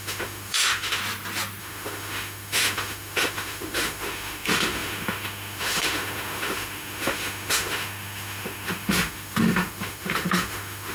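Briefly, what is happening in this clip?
Irregular knocks and thuds from handling an upholstered sofa on its wooden trestles, over a low steady hum.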